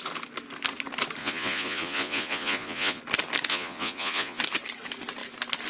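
A plastic bag of dry bacon bits crinkling as the bits are shaken out into a bowl: a dense run of small clicks and rustles.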